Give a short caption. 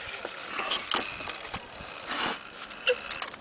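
Irregular knocks, clicks and rattles as the wooden case of an antique Black Forest cuckoo mantle clock is handled.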